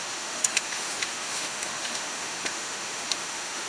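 Light crackles and ticks as fingers handle small cleaned fish on a banana leaf, scattered through a steady hiss with a thin high whine.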